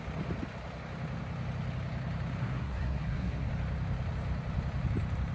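Yanmar YM1802 compact tractor's diesel engine running steadily under the load of a single-furrow plough cutting a furrow, with a low, even hum.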